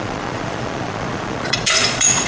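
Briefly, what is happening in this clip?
Irregular metallic clicks and clinks of hand tools on nuts and bolts as the exhaust is fastened to its mounting bracket.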